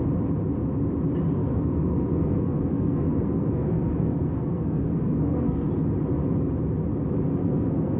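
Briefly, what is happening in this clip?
Jet airliner cabin noise in flight: a steady low drone of engines and rushing air that does not change.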